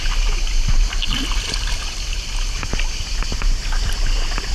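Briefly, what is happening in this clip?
Sea kayak paddle strokes: the blade dipping into calm salt water.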